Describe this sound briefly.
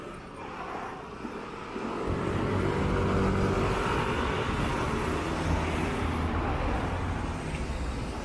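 Street traffic.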